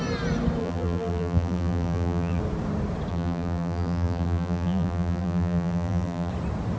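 Steady low wind rumble on the microphone, with a few short bird chirps scattered through it and one descending bird call just after the start.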